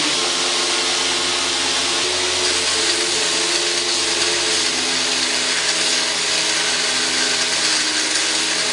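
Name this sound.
belt grinder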